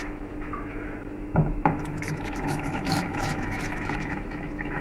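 Water poured from a glass measuring jug into a plastic food container, a faint steady trickle as the container fills, with two light knocks about one and a half seconds in.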